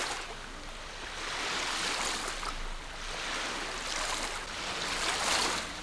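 Pond water splashing in irregular surges, with wind rumbling on the microphone.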